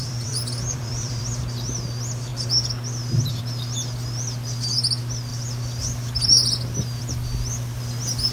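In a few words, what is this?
bird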